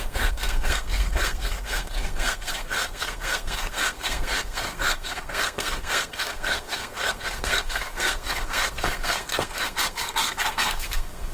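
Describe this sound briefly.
Hand saw cutting through wood in quick, even back-and-forth strokes.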